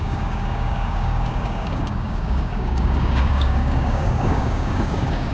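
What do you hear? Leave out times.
Engine running with a steady low hum, under wind rumbling on the microphone, with a few small clicks.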